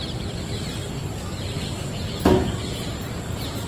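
Rural outdoor ambience with small birds chirping in short, quick falling notes over a steady high thin insect-like tone. About halfway through comes one brief, louder sound.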